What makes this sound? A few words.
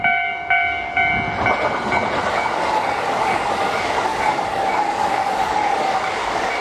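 passing train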